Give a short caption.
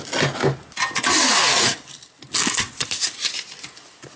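Tissue paper crinkling and rustling while a cardboard mailer box is packed and closed, with stickers peeled off their backing sheet.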